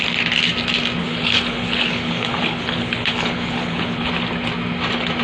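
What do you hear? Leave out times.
Gloved hands pressing and smoothing a Kabiven three-chamber IV nutrition bag.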